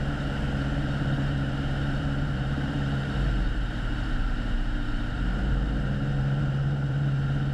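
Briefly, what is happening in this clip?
Piper Colt's four-cylinder Lycoming O-235 engine and propeller running steadily in flight, heard from outside the cabin with air rushing past.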